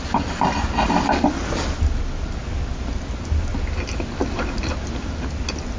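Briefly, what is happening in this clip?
Tableware clinking during a meal.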